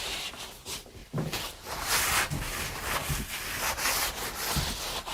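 Window frame wiped by hand with a damp sponge or towel, removing cream cleaner: a run of irregular rubbing strokes with brief pauses between them.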